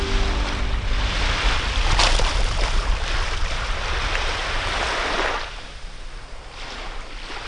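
Small waves washing onto a sandy beach, surging and ebbing every few seconds, with wind rumbling on the microphone.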